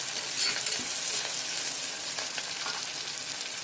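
Small onions (shallots), green chillies and curry leaves sizzling in hot oil in an aluminium pressure cooker, stirred with a metal spatula that scrapes and clicks against the pot; the clicks thin out in the second half, leaving the steady sizzle of the sauté.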